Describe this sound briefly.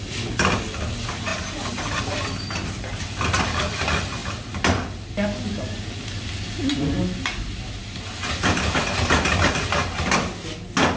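Meat and onions stir-frying in a wok over a high gas flame: steady sizzling, with a metal ladle clattering and scraping against the wok again and again.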